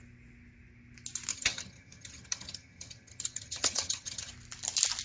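Trading-card pack wrapper crinkling as it is handled, a rapid run of sharp crackles starting about half a second in.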